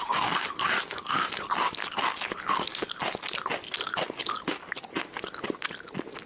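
Crunchy food being bitten and chewed: a quick irregular series of crisp crunches that grow fainter and sparser.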